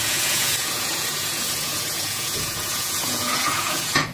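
Water poured from a steel katori into a hot kadhai of ghee-roasted moong dal paste: a steady splashing pour that stops abruptly about four seconds in.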